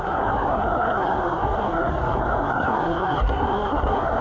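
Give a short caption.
HO-scale model train running along its track, heard from a camera riding on the train: a steady rattle of wheels and motor with irregular low bumps.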